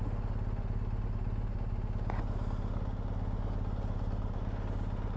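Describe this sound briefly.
BMW R1250 GS Rallye TE's boxer twin idling steadily while the bike stands in neutral.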